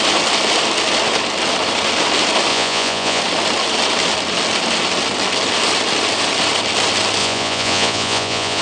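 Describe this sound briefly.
Heavy rain pelting the car's roof and windshield, heard from inside the cabin as a loud, steady hiss, with a low steady hum underneath.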